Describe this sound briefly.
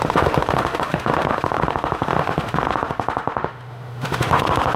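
Several paintball markers firing in rapid strings of shots.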